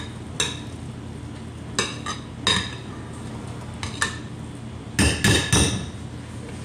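Spoon clinking and scraping against a glass mixing bowl while potato salad is smoothed flat: scattered short ringing clinks, then three quick louder ones a little after five seconds in.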